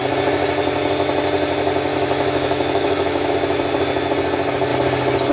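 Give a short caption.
Minleaf ML-MS1 mini table saw running, its small fixed-height blade cutting through 9 mm fir.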